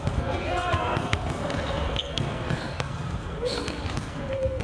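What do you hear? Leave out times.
Volleyballs being hit and players' feet landing on a sports-hall floor, heard as repeated short knocks and thuds, with indistinct voices in the hall.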